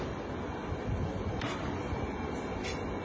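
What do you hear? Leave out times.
A Chinese cleaver chopping through roasted meat on a thick round wooden chopping block.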